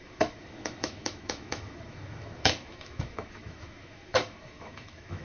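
Packing tape on a cardboard shipping box being cut open with scissors: a series of about ten sharp clicks and snaps at uneven intervals, two of them louder than the rest.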